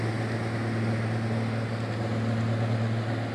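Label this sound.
truck engine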